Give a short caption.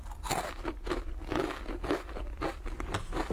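Close-miked crunching of crispy guoba crackers (fried grain crust snack) being bitten and chewed, with many sharp crackles in quick succession, over a steady low hum.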